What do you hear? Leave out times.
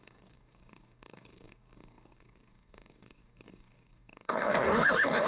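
Mute swan cygnets peeping: a run of about nine short, high, falling calls over a soft steady hiss. After a break comes a low steady hum with faint crackling.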